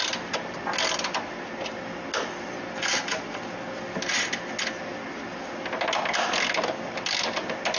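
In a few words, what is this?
ratchet wrench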